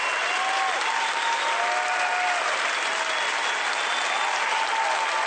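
Large theatre audience applauding, with drawn-out cheers that rise and fall above the clapping.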